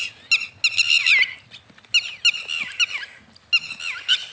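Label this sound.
bird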